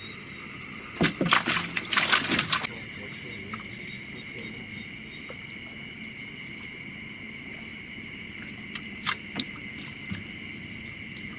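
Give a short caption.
Steady chorus of night insects.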